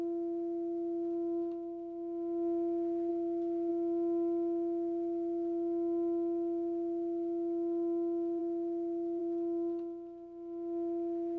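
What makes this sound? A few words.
tone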